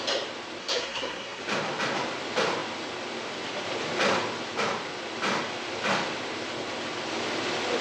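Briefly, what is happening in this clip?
Metal lathe running while turning a stepped rotor shaft, with bursts of rapid sharp metallic clicking and clatter over a steady machine noise.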